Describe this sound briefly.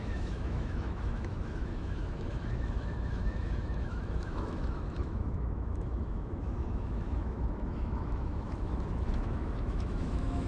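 Wind buffeting the microphone over a steady wash of surf noise.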